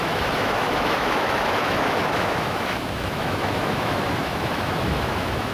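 Ocean surf: a steady rush of waves washing onto a beach, swelling a little and then easing.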